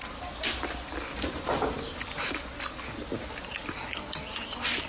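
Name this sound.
rooster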